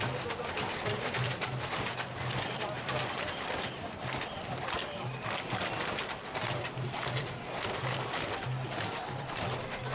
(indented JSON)
{
  "title": "Sector, Bucharest, Romania - Rosia Montana Protests, Bucharest 2013",
  "date": "2013-09-15 19:25:00",
  "description": "Protesting against a gold mining project that threatens Rosia Montana.",
  "latitude": "44.44",
  "longitude": "26.10",
  "altitude": "91",
  "timezone": "Europe/Bucharest"
}